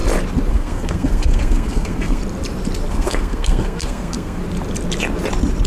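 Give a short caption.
Two people eating panta bhat (watery fermented rice) by hand: chewing, with fingers mixing the wet rice on steel plates and scattered sharp clicks throughout. Occasional crunches of fried papad.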